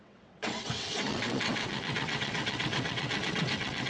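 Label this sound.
boat engine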